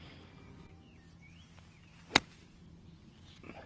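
A golf club striking a golf ball once on a 70-yard pitch shot: a single crisp click a little over two seconds in.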